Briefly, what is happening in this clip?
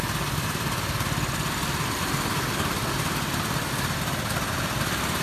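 Motor-driven sugarcane juice press running steadily as whole cane stalks are fed through its rollers, a constant low machine hum, with street traffic behind it.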